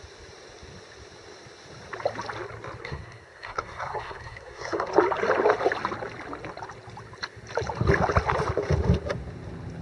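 Kayak paddle strokes in the water: splashing and dripping in three irregular bursts, the loudest a little past the middle.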